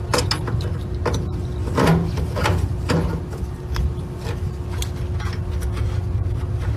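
Scattered light clicks and taps from gloved hands unscrewing and opening the service ports on a tankless water heater's isolation valves, over a steady low hum.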